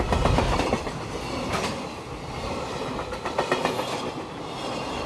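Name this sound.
freight train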